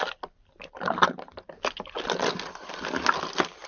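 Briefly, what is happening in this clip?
Close-miked bubble tea drinking: tapioca pearls being chewed in quick wet clicks.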